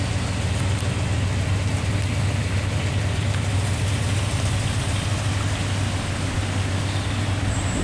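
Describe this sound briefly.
Pickup truck's engine running at a steady low hum as it creeps slowly through floodwater, its pitch unchanging.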